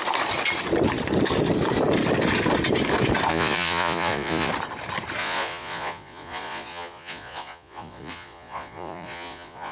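Hooves of a pair of draft horses clip-clopping at a walk on a paved lane, with the manure spreader they pull rumbling along behind. Loud at first, then fading from about six seconds in as the team moves away.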